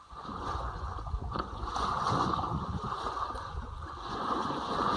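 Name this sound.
water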